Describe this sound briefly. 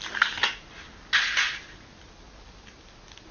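Foil wrapper of a Kinder Surprise chocolate egg crinkling and tearing in short bursts as it is peeled off by hand.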